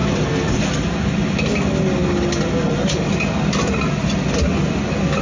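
A cooking utensil clicking and scraping against a wok, several light separate clicks, over a steady low hum.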